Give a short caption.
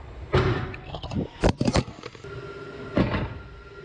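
Clatter from a tyre-changing machine and an alloy wheel being handled.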